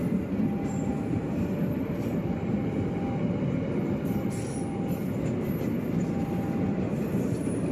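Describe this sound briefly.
Clinker hopper wagons of a freight train rolling past close by: a steady, loud noise of wheels on the rails.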